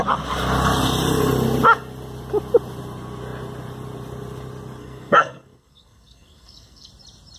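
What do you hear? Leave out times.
A dog barking in short sharp bursts at its mirror reflection.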